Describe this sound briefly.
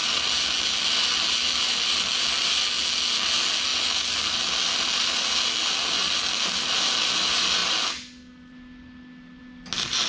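Electric arc welding steel rake tines onto a steel bar.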